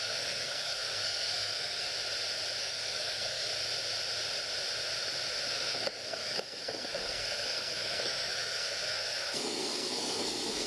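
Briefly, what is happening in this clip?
Water pouring over a low dam's spillway into the river: a loud, steady rush of falling water.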